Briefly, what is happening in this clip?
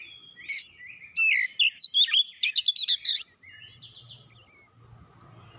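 Oriental magpie-robin singing.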